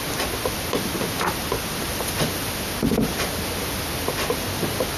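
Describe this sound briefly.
A bar of goat milk soap being pushed and scraped by hand across a wooden soap planer and beveler, beveling its edges. It gives irregular light knocks and short scrapes of soap and wood against the blade and box, a few of them louder than the rest.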